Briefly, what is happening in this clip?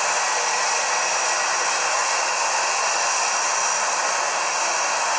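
Airbus A320-family airliner's jet engines running at taxi power as it rolls past close by: a steady loud hiss with several high whistling tones.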